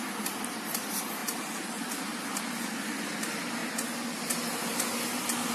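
Passing road traffic: a steady hiss and rumble of a car driving by, with a low engine hum swelling through the middle. A few faint sharp ticks sound over it.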